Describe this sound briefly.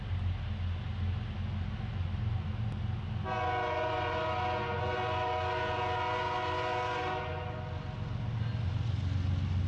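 Approaching BNSF diesel locomotives: a low engine rumble that grows steadily louder.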